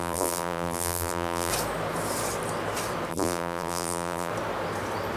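Two light metallic clinks about three seconds apart as a stainless steel pan knocks against the steel drum of a wet grinder, with soft rustling of sautéed onions and spices being scraped in by hand.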